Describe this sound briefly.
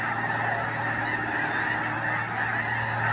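A large flock of snow geese calling in flight.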